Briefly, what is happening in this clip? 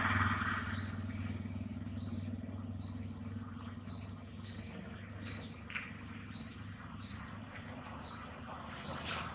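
A bird calling over and over.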